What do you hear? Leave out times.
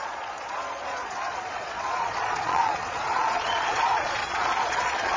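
Rally crowd applauding after the speaker's line, getting louder, with many voices calling out together in a repeating rhythm over the clapping.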